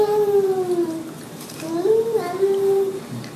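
A baby vocalizing in long, drawn-out vowel sounds: one held for nearly two seconds and sliding slowly down in pitch, then a second, shorter one that rises, dips and levels off about two seconds in.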